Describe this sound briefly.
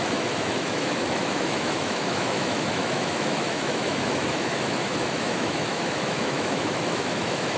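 River rapids: white water rushing and churning over rocks, a steady, unbroken rush of water.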